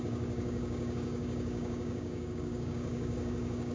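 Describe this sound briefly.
Top-loading washing machine on its spin cycle.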